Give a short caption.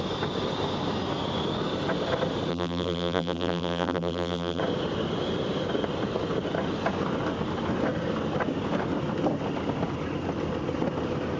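Twin de Havilland Gipsy six-cylinder engines and propellers of a de Havilland Dragon Rapide biplane, heard from inside the cabin as a steady din with a high whine slowly falling in pitch as the engines throttle back for landing.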